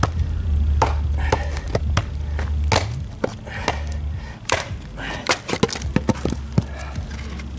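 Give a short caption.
Becker BK9 Bowie knife chopping into a wooden branch to cut a baton.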